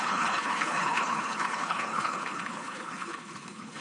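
A theatre audience laughing and applauding after a punchline, a dense crackling wash of crowd noise that dies down over the few seconds.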